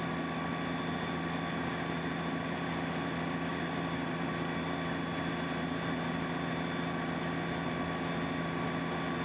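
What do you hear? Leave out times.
Fire engine running steadily with its fire pump engaged during a pump test.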